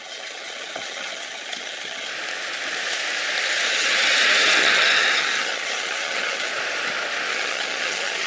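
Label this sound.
road noise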